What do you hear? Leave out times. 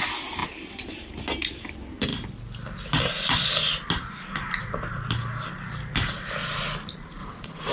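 Close-up eating sounds.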